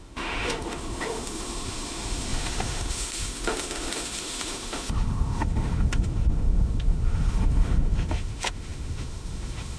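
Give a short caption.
A kitchen knife chopping onion and yellow pepper on a wooden cutting board, in sharp irregular knocks, with gusty wind rumbling hard on the microphone.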